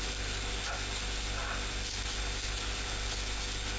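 Steady low electrical hum, with faint scattered ticks and rustles from a metal crochet hook working yarn into short stitches.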